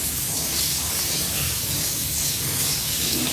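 Steady low hiss of background room noise with a faint hum beneath, and no distinct events.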